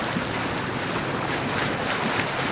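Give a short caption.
Steady rush of wind on the microphone mixed with sea water washing, as heard on a sailboat under way.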